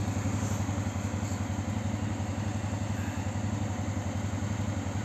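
ATV (quad bike) engine idling steadily, with an even low throb.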